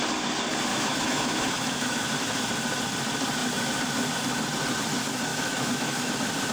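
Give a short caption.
Tractor engine running alongside grain-handling machinery as tipping trailers unload barley at the grain store.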